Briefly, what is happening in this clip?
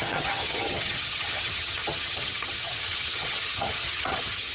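Onions frying in hot rendered bacon fat in a pan, sizzling steadily while being stirred, with a few knocks of the spoon against the pan.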